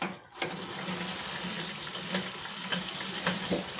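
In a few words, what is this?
electric motor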